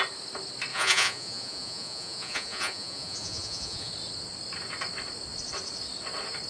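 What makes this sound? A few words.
metal bolts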